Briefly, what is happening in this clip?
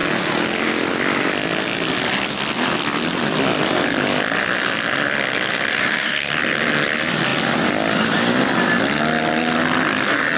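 Motocross bike engines racing, their revs rising and falling in a continuous buzz.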